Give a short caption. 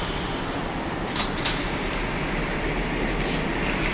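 Interior noise of a Moscow Metro 81-765 'Moskva' car: a steady rumble with scattered short clicks, the doors standing open at a station.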